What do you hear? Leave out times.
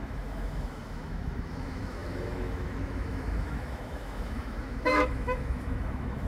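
Cars running past on a road.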